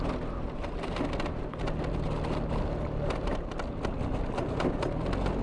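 LML NV scooter's two-stroke engine running steadily while riding over a rough, stony dirt track, with frequent sharp rattles and knocks from the bumps.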